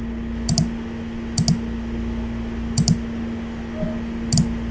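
Computer mouse buttons clicking, about six quick clicks spaced roughly a second apart, over a faint steady hum.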